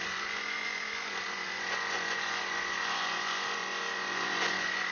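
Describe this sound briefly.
DeWalt cordless reciprocating saw cutting through a car's thick steel roof pillar, running steadily with a high whine.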